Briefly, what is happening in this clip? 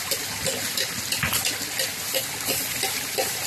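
Small shallow stream trickling over rocks.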